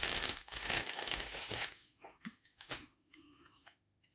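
Thin clear plastic bag being torn open and crinkled around a deck of game cards for about two seconds, then a few light clicks and rustles as the cards are handled.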